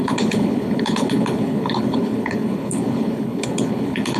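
Light clicks of a computer keyboard being typed on in short runs of a few keystrokes, over a faint steady room hum.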